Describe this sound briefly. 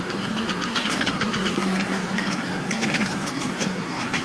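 Dogo Argentino panting while it tugs on a Tether Tug pole toy, with many scattered small clicks and rattles from the play.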